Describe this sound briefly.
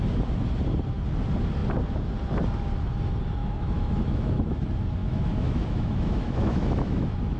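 Wind rushing over the microphone while riding a 3000 W electric bike, over a steady high whine from its electric motor.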